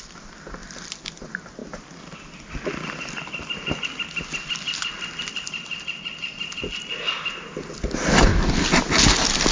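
A pileated woodpecker calling faintly: a rapid, even series of notes held at one pitch for about five seconds. Louder rustling and crunching follow near the end.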